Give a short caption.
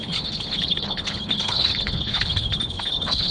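Fishing reel being wound in on a shore rod as a hooked fish is brought in.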